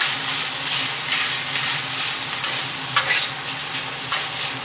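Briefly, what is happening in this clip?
Philly cheesesteak filling of sliced beef, onions and green peppers sizzling on a flat-top griddle, while a metal spatula scrapes and clacks against the steel, turning and chopping the meat.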